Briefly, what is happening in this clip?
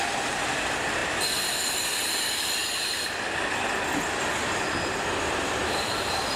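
KiHa 40-series diesel railcar pulling into a station platform, its diesel engine running and wheels rolling.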